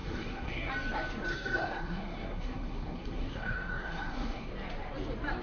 Longshan Temple Station, 萬華區 Taipei city - Enter the MRT station
Wanhua District, Taipei City, Taiwan, 3 November